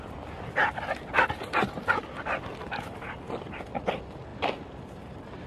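A dog giving a rapid, irregular string of short barks and yips, the last one about four seconds in.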